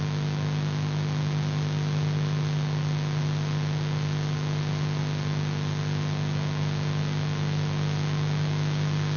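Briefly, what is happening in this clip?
A steady low hum made of a few unchanging tones over a faint hiss, with no change in pitch or level.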